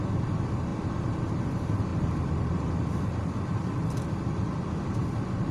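Steady low rumble of a moving car's engine and tyres on the road, heard from inside the cabin.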